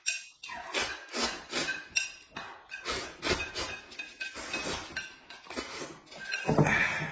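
Noisy eating: chopsticks clicking and scraping on a plate as noodles are shovelled into the mouth, with a rapid run of short eating noises, about two or three a second. There is a louder burst near the end.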